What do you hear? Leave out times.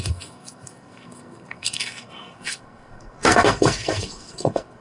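Concrete sidewalk slabs being broken up with hand tools: a series of sharp, loud cracks of steel striking concrete at irregular intervals.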